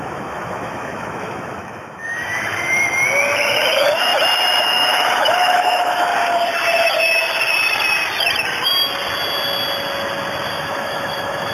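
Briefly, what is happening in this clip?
Electric ducted-fan model jet (EF2K) flying, its whine climbing and falling in pitch with the throttle over a rushing air noise.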